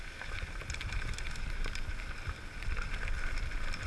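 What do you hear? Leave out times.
Mountain bike rolling fast downhill on a loose gravel track: wind rumble on the handlebar camera, with a rattle and frequent clicks from stones and the bike. A steady high whir runs over it throughout.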